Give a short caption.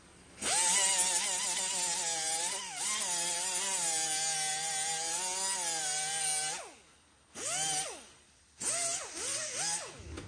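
Pneumatic cut-off tool with a small abrasive wheel cutting a strip of sheet steel.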